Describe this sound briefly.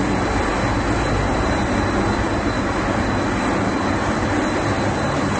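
Paper-making machine for testliner and fluting paper running on its production line: a steady mechanical din from its drives and rolls, with a low hum and a thin, steady high whine over it.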